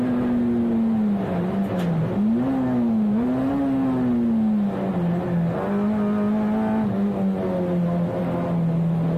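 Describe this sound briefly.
Inside the cabin of a 1996 Honda Integra DC2 Type R race car.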